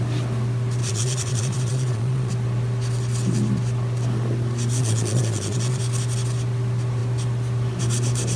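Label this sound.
marker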